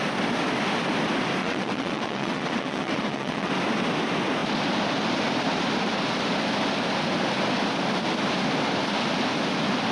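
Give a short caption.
Steady, loud rush of a river rapid: whitewater churning and crashing over the rocks.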